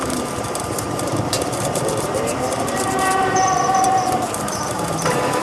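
Wet sandpaper being rubbed by hand over a painted steel motorcycle fuel tank: a soft scratchy rasp with scattered small clicks.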